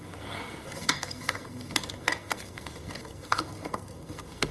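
Scattered light clicks and metal taps, about five or six sharp ones spread out, from tools and parts being handled while a motorcycle battery is swapped.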